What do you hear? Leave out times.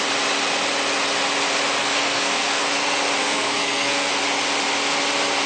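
Light propeller plane's engine and propeller in flight, heard inside the cabin: a steady drone with a strong hiss over it that does not change.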